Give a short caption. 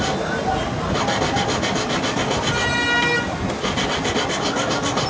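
Small hand file rubbing back and forth over the edge of a white gold ring band, a steady rasping of metal on metal.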